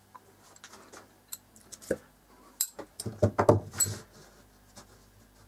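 Small clicks and knocks of a copper-tube fire-piston cylinder and steel piston rod being handled and laid down on a workbench, with a flurry of louder knocks about two and a half to three and a half seconds in.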